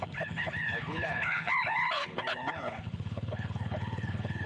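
Several gamecocks crowing and clucking over one another, the crows rising and falling in pitch. Under them a low pulsing drone grows louder about three seconds in.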